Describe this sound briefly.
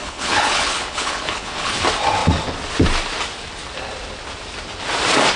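Nylon rain gear rustling as it is handled and folded.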